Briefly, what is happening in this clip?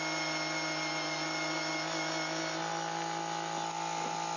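Tractor engine running steadily at a constant speed.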